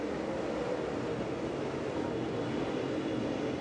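A pack of dirt late model race cars accelerating away from the start, their V8 engines blending into one steady roar.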